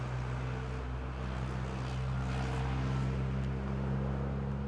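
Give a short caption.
A car engine idling: a steady low hum.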